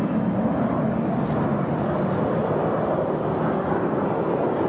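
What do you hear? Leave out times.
Jet engines of the Snowbirds' CT-114 Tutor aircraft passing over in formation.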